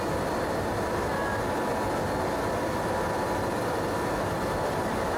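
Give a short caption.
Cabin noise of an Avro RJ100 airliner's Lycoming LF507 turbofan engines during the climb after takeoff: a steady, even noise with a faint steady whine.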